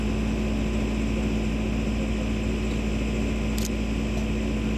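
Steady mechanical drone with a constant low hum, like an engine or motor running unchanged, and a brief faint click nearly four seconds in.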